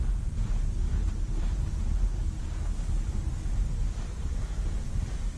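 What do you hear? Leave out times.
Strong wind buffeting the camera microphone.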